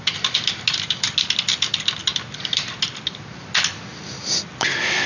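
Computer keyboard being typed on: quick runs of faint key clicks for about four seconds, then a single louder click a little later.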